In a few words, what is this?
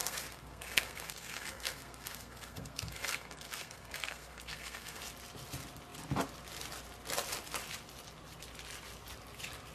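plastic wrap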